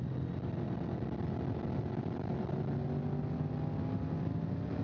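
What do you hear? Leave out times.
Honda VFR750's V4 engine running under way at a steady cruise over a constant rush of wind and road noise, its pitch rising gently a couple of times as the bike speeds up.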